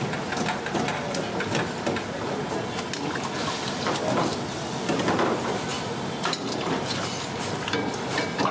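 Street-stall cooking clatter: metal utensils clanking and scraping against a pan at irregular intervals over a steady sizzling hiss.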